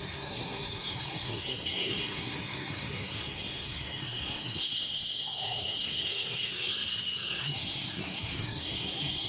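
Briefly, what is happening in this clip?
Congested road traffic of motorbikes, scooters and cars: a steady rumble of engines with horns honking almost continuously, many overlapping.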